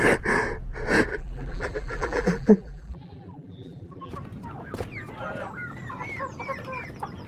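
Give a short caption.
Farmyard animal sounds: chickens clucking, with several short louder calls from a goat or fowl spread through the scene.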